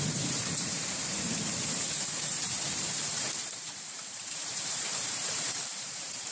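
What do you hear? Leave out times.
Heavy rain pouring down in a summer thunderstorm, a steady loud hiss of drops on the street and balcony.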